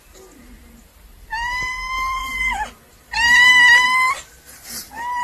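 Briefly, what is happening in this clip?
Hungry stray cats meowing for food: about eight high, drawn-out meows.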